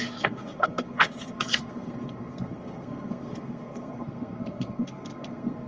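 Pages of a paper booklet being turned and handled: a brief rustle with several crisp paper crackles in the first two seconds, then a few faint light ticks.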